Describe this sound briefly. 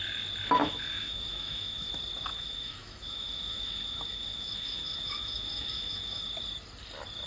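Night chorus of frogs.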